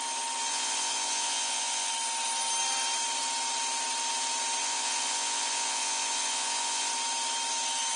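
Table saw running at steady speed, its blade spinning free with a constant whine. The sound fades out near the end.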